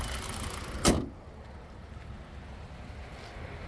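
Car hood shut with one sharp bang about a second in, followed by a steady low rumble.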